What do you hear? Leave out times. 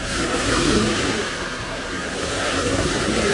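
Baltic Sea waves breaking and washing up the sandy beach.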